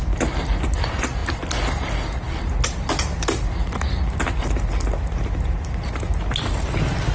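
Irregular wet smacking and clicking mouth sounds, like sucking or slurping, a few a second over a low steady hum.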